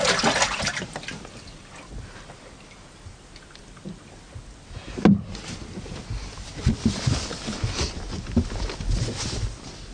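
Water splashing and sloshing in a boat's livewell as a hand grabs a bass and lifts it out, with a sharp knock about five seconds in and scattered thumps after.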